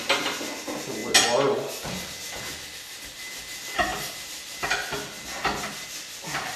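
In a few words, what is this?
tire changer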